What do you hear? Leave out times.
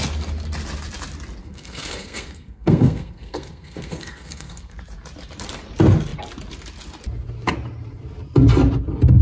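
Handling noises: plastic crinkling and a few scattered knocks.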